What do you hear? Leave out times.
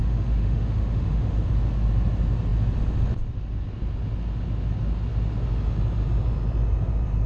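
Central air conditioner's outdoor condensing unit running close up: a steady hum from the compressor and condenser fan. The technician finds nothing wrong with the unit itself and takes it to be doing all it can.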